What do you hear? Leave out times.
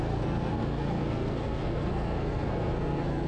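Royal Enfield Meteor 350's single-cylinder engine and exhaust running steadily at a road cruise.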